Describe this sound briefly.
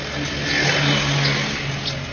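A motor vehicle passing close by.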